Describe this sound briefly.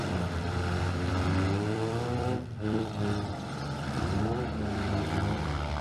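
Several gutted compact demolition-derby cars' engines revving hard at once, their pitches rising and falling over and over as the drivers accelerate, brake and reverse into each other.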